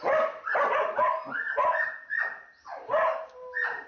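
Dog barking rapidly and repeatedly, about two to three barks a second, during an agility run.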